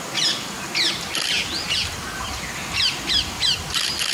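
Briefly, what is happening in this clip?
Background birdsong: many short, high chirps and quick upward notes from several small birds.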